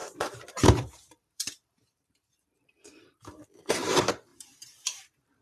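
Cardboard trading-card boxes being handled and set down on a tabletop: a few knocks and scuffs, with a near-silent pause in the middle and a longer scrape about three and a half seconds in.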